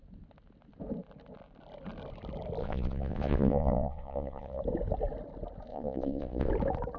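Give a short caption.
Muffled water noise picked up by a submerged camera: low, uneven rumbling that swells and fades, with a few short knocks.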